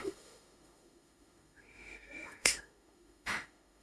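Pocket lighter being struck to light a scrap of paper: a sharp click a little after halfway and a short scraping flick nearly a second later, with a faint thin steady tone just before the click.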